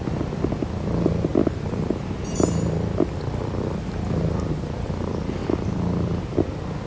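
Maine Coon kitten purring steadily and close up, the purr swelling and easing in even waves about every second and a half with each breath. Small light clicks come over it, with a sharper double click near the end.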